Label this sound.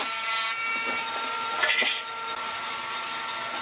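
power tool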